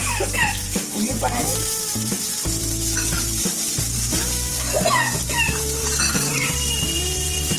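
Sliced onions and green chillies sizzling as they fry in hot oil in a nonstick kadai, a steady crackling hiss.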